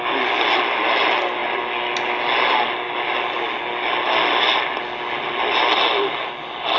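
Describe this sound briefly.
Shortwave AM broadcast from Radio New Zealand International on 13690 kHz playing through the speaker of a C. Crane CC Skywave SSB 2 portable radio, mixed with static hiss. This is the reception the radio gets through a GA-800 antenna.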